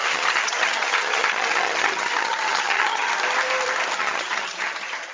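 Audience applauding, a dense clatter of many hands clapping that cuts off suddenly near the end.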